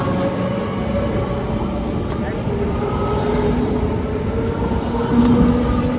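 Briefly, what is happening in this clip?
GVB S1/S2 sneltram (light-rail train) pulling away past the platform: an electric traction whine of several tones that slowly shift in pitch, over the rumble of wheels on rail.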